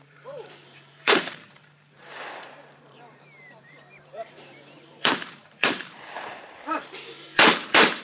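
Shotguns firing at clay targets: one shot about one and a half seconds in, then two quick pairs of shots, each pair about half a second apart, the last pair the loudest. Each shot rings briefly, and faint voices are heard between them.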